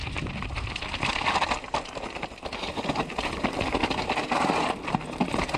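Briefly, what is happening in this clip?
Mountain bike riding down a loose gravel trail: tyres crunching and rolling over stones, with frequent knocks and rattles from the bike over bumps, swelling and easing as the speed changes.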